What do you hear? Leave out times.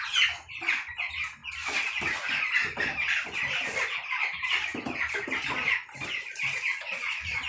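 A flock of young broiler chickens peeping continuously in a dense, high chorus, with occasional wing flapping and knocks as birds are caught and handled.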